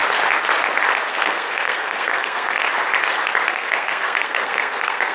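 Audience applauding: a dense, steady mass of clapping with single sharp claps standing out.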